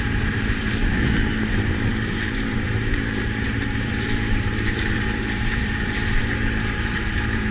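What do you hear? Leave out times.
Fishing trawler's diesel engine running steadily close by, with water rushing and splashing in its bow wave around the kayak.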